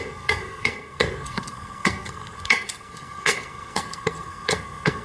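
Quick, sharp strikes of a hand tool chopping at a wooden axe-handle blank, about three a second, each with a short ring.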